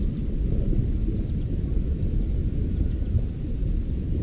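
A loud, steady low rumble, with a faint high chirp repeating about three times a second.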